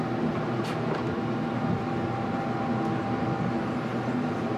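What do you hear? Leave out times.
Steady machine hum with several low droning tones.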